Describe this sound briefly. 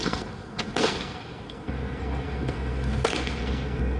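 Fastpitch softballs smacking into a catcher's leather mitt.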